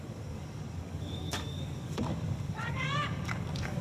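Compound bow being shot: a sharp click as the arrow is released, then a louder sharp crack about two-thirds of a second later. A faint voice follows near the end.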